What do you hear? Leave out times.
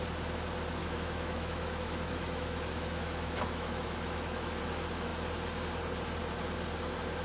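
Bobcat A300 skid-steer loader's diesel engine running steadily, powering a hydraulic auger drive that screws a steel screw pile into the ground. A constant, even drone with no change in pitch.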